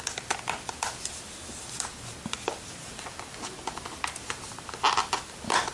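A plastic phone case being pried off an iPhone by hand: scattered small clicks and scrapes, with a few louder snaps near the end.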